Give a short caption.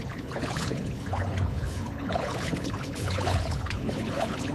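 Water trickling and splashing over a dog being bathed, in irregular splashes as its wet coat is soaked and rubbed.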